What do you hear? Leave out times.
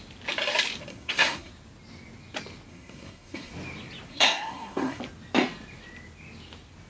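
Two dogs gnawing and mouthing a ball: irregular clicks and scrapes of teeth on the ball.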